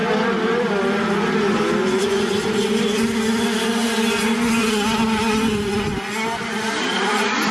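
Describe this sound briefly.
Several classic 50cc two-stroke motocross bikes racing, their engines revving up and down over one another as the riders work the track.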